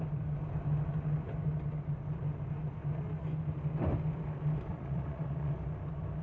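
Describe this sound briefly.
A car's engine and road noise, heard from inside the cabin while driving.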